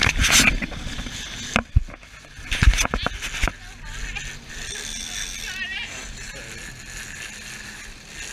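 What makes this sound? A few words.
camera handling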